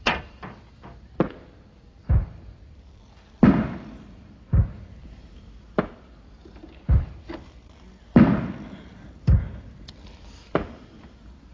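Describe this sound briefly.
Dull thuds.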